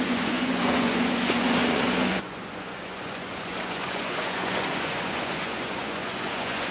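A motorboat running fast: a steady engine drone over the hiss of spray from the hull. About two and a half seconds in it gives way abruptly to softer water noise, waves and wash against the rocks, with only a faint engine hum beneath.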